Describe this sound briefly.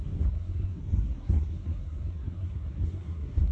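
Steady low rumble of a moving road vehicle, with a few brief bumps and jolts.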